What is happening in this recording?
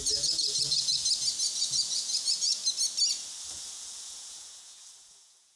Soundscapes > Nature
American kestrel / crécerelle d'Amérique Tascam DR-60 RodeNTG3
nature, birdsong